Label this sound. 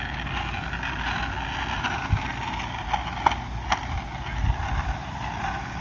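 board wheels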